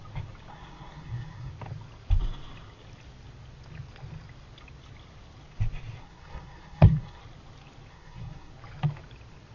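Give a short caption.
Paddling a Pelican kayak on calm water, picked up by a camera on the hull: a low rumble with soft water sounds and a few sharp knocks.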